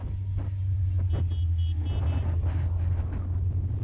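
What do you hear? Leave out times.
Iron ore train running, heard from atop an open ore wagon.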